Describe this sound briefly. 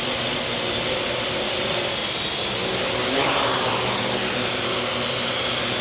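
Parrot AR Drone 2.0 quadcopter's four electric rotors whirring steadily as it hovers and descends, carrying a 100-gram test weight that it handles without strain.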